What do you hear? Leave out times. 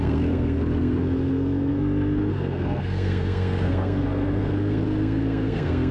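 Small pit bike engine running under way, revving up and easing off repeatedly with the throttle as the bike is ridden across grass.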